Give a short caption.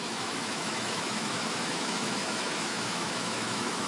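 Automatic car wash machinery and water spray rushing steadily against the car, heard from inside the cabin.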